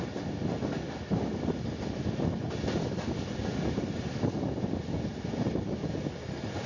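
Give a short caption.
Passenger train coaches running at speed, heard from an open doorway: a steady rumble of wheels on the rails with clickety-clack over the rail joints.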